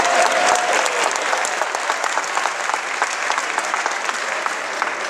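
Audience applauding, loudest at the start and thinning out towards the end.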